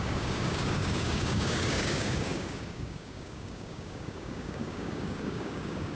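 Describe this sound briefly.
Ocean surf breaking on a beach.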